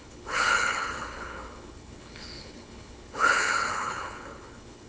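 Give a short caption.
A man breathing slowly and audibly while holding a reclined yoga twist.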